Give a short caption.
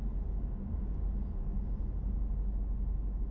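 Car interior road noise while driving: a steady low rumble of engine and tyres.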